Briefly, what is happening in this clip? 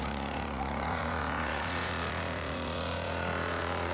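A large touring motorcycle's engine held at high revs in a burnout, with the rear tyre spinning and squealing on the pavement.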